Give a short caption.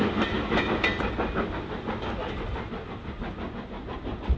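Steam-hauled passenger train running away down the line, its rhythmic clatter and rumble fading steadily as it recedes.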